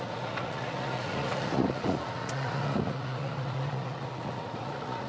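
A vehicle running at a steady pace: a constant low hum with a thin high whine held throughout, over a hiss of wind and road noise.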